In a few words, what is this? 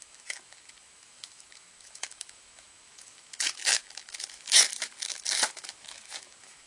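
card pack wrapper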